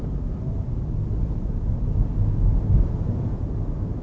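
Steady low rumble of a car's road and engine noise heard from inside the cabin while driving, swelling slightly about three seconds in.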